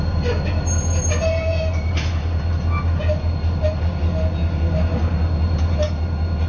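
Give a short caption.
Freight cars rolling slowly on rails with high wheel squeals and occasional clanks, under a low diesel locomotive rumble.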